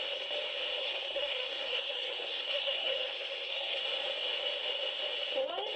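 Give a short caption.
Spirit box radio scanner putting out steady, loud radio static through its speaker, with a few brief breaks in the noise.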